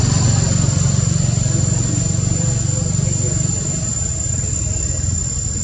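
Steady, high-pitched drone of insects, one unbroken tone, over a low rumble that slowly eases off.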